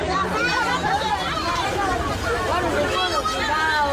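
A crowd of children chattering and calling out all at once, many young voices overlapping.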